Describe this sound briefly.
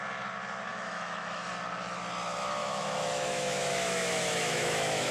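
Engines of unlimited displacement-class race boats running hard around the course, their pitch sliding down and back up through the turns.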